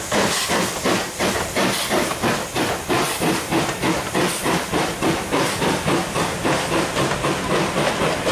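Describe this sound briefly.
Ivatt Class 2MT 2-6-2 tank steam locomotive No. 41312 working a passenger train past.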